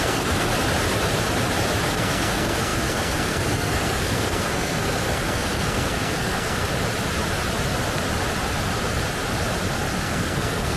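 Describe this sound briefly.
Rain-swollen mountain river rushing steadily, its water noise slowly easing a little over the stretch.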